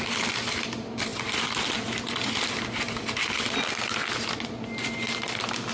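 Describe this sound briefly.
Newspaper crinkling and rustling as hands unfold it to unwrap a glazed ceramic bowl, nearly continuous with a couple of short pauses.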